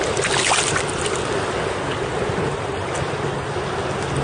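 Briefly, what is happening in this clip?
Shallow sea water washing with a steady hiss.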